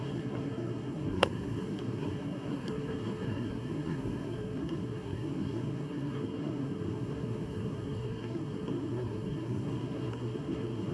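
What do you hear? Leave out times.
Steady drone of a car ferry under way: its engines and machinery give a constant hum over a low rumble.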